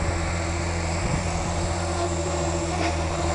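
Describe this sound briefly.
Electric 450-size Curtis Youngblood Rave 450 RC helicopter with a flybarless unit, hovering.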